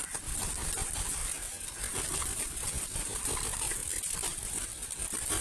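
Young spotted doves beating their wings as they flutter around a small wire-mesh cage, a fast run of flaps, rustles and light knocks against the mesh and wood, over a low rumble.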